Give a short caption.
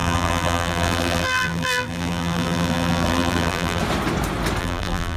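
Semi truck's diesel engine running as the rig pulls through and passes close by.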